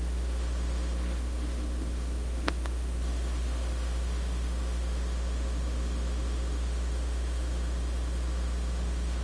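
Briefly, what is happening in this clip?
Steady electrical mains hum with a stack of steady overtones, picked up on the chamber's audio feed while no microphone is in use.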